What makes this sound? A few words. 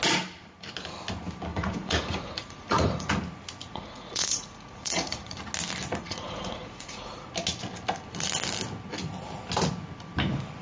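heat gun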